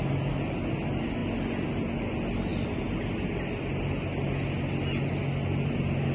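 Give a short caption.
Steady drone of a poultry house's large exhaust fans, with a dense, unbroken chorus of peeping from a crowded flock of 12-day-old broiler chicks over it.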